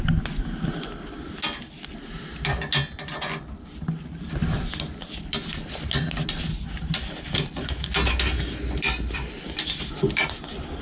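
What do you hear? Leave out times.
Scattered small metal clicks and scrapes of a hex key working the bolts of a steel bicycle pannier rack, with washers and rack struts knocking against each other.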